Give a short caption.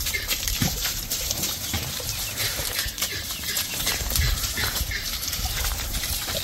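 Farm animal noises, amid scattered short knocks and clicks.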